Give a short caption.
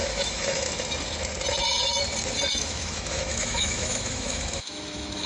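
Manual stick (SMAW) arc welding on a steel pipe: a continuous crackling sizzle of the arc, broken by sharp pops and spatter clicks.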